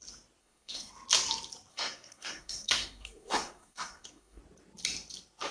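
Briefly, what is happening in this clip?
Close-miked wet chewing and lip-smacking of a mouthful of rice and egg curry eaten by hand.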